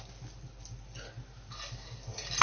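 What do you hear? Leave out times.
Kitchenware clinking: a few scattered sharp clinks and knocks.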